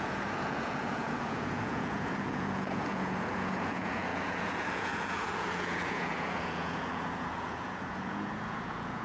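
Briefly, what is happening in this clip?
Road traffic: cars driving past on the street, three passes swelling and fading in turn over a steady traffic hum.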